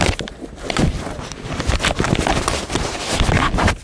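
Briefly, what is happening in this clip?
Irregular clicks, knocks and rustling from people moving about in the seats of a stationary car, with the engine not running.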